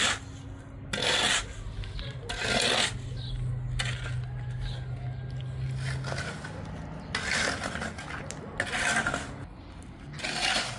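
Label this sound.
handled objects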